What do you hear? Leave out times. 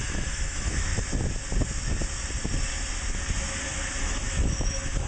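Cab of ATSF 3751, a 4-8-4 steam locomotive: steady hissing steam over a low rumble.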